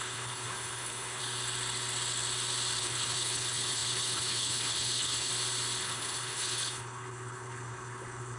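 Trapped non-condensable gas (air) hissing out of an opened fitting on top of the high-side float chamber of a GE Monitor Top refrigerator, purged so the float can work; the hiss cuts off suddenly near the end. A steady low hum from the running machine continues underneath.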